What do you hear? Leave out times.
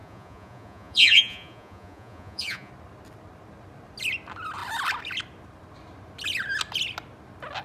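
Pet budgerigars chirping and chattering in short, irregular calls with pauses between them.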